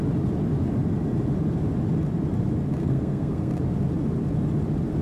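Boeing 737-800 cabin noise from a window seat over the wing, as its CFM56-7 jet engines and the wheels on the runway make a loud, steady, deep rumble during the takeoff run.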